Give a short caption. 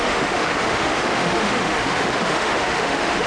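Rocky mountain river running over boulders in shallow rapids: a steady, even rush of water.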